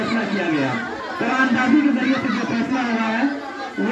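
Hubbub of many voices talking over one another: a seated crowd of children and men chattering among themselves. It eases off briefly near the end.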